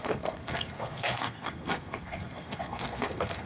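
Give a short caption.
Close-up crunching of a crisp baked pastry being bitten and chewed.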